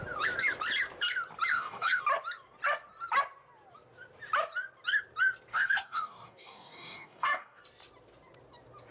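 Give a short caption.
Australian Cattle Dog puppies yipping and whining.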